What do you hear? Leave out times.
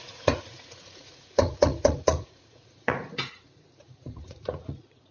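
Mustard seeds crackling and sizzling in hot coconut oil in a small tempering pan, a dense hiss full of sharp pops.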